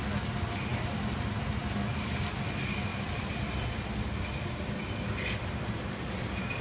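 Conveyor-belt parts washer (model 580) running: a steady low machine hum, with a few light clicks scattered through it.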